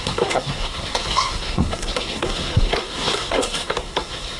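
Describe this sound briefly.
Weimaraner puppies, three weeks old, scrabbling about and mouthing plastic toys on a blanket: a run of irregular small taps and knocks.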